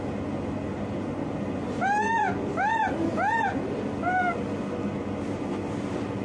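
Baby macaque giving four short coo calls in quick succession, each rising then falling in pitch, the last one softer. A single sharp click near the end.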